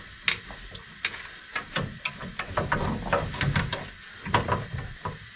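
Front coil spring of a Jeep Wrangler being worked into its seat by hand, with scattered light metallic clicks and knocks as the coils shift against the suspension mounts.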